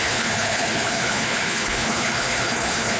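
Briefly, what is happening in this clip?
Upright vacuum cleaner running steadily over carpet, its motor holding a constant whine.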